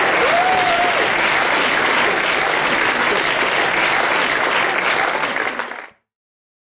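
Theatre audience clapping steadily, cutting off abruptly near the end.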